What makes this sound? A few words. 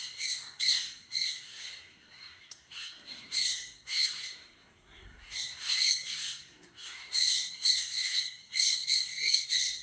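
parrot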